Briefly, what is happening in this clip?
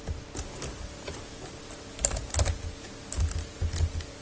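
Typing on a computer keyboard: irregular short runs of keystrokes with pauses between them.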